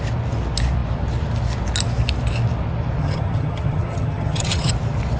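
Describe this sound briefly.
Steel parts of an Atlas lathe compound rest clicking and scraping against each other as they are handled and fitted together by hand. A few sharp metallic clicks.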